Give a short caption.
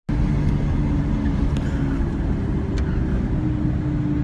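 Silence.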